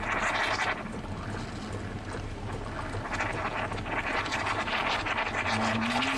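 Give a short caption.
Saeco espresso machine's steam wand hissing into a cup of coffee, frothing it into bubbles, over a steady low hum.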